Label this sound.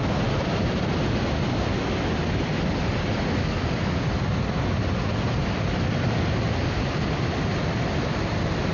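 river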